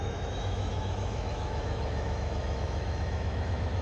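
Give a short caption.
GB Railfreight Class 66 diesel locomotive pulling away under power, its two-stroke V12 running with a deep steady drone, towing a Class 92 electric locomotive that rolls past on the rails.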